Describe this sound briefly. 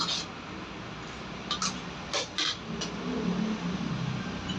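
Metal spoon and fork clinking and scraping on a ceramic plate during a meal.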